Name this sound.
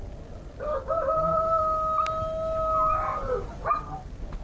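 rooster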